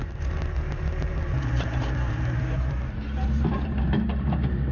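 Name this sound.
construction machine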